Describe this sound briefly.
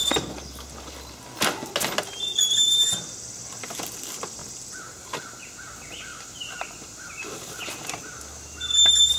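Outdoor ambience of birds chirping over a steady high insect drone, broken by a few loud knocks and rattles from the wheelchair-to-tractor-seat transfer.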